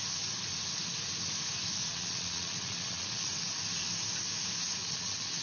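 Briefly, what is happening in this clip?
Thin slices of beef frying in oil in a pan, sizzling steadily.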